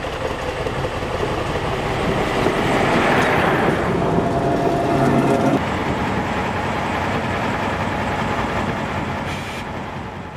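Modrý šíp railcar M 274.004, built by Škoda Plzeň in 1934, approaching and running past at speed. Its engine and wheels on the rails grow louder to a peak between about three and five seconds in. The sound drops sharply soon after and fades out near the end.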